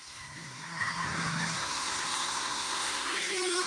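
Electric fillet knife running with a steady motor hum as its blade saws along the backbone of a red drum; the motor cuts off near the end.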